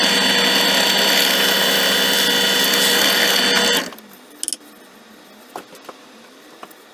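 Drill press running as its bit bores a hole through an oak dowel, a loud, steady whine with several tones that stops about three and a half seconds in. Two quick sharp clicks follow shortly after.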